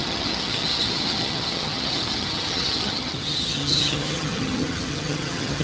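Electric commuter train running away from the platform, a steady rumble and hiss. From about four seconds in the sound grows louder and more uneven, with a low hum coming in.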